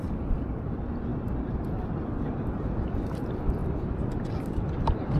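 Motorboat under way: a steady low rumble of its engine and the hull running through water.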